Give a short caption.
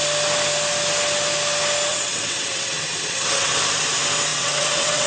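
Wet-vacuum motor of a steam cleaner-extractor running steadily with a high whine, and air hissing through the carpet nozzle as the wand is worked over the mat.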